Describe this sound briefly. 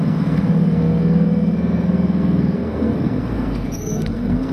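Mercedes camper van's engine and road noise heard from inside the cab while driving, a steady hum whose pitch steps a couple of times.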